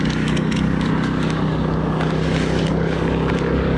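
A small engine running steadily with an even hum, cutting off abruptly near the end.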